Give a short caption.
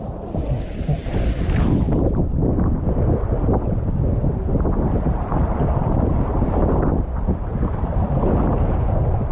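Inflatable tube riding down an open water slide: water rushing and sloshing under the tube, with wind buffeting the microphone.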